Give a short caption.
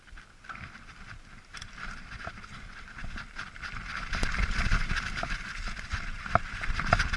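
Mountain bike rattling down a rough, stony dirt trail: tyres rumbling and crunching over loose rocks, with frequent sharp clatters from the bike and stones.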